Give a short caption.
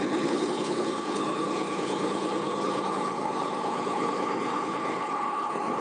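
Radio-controlled Komatsu wheel loader working: its engine sound revs up and down again and again, over a steady high whine.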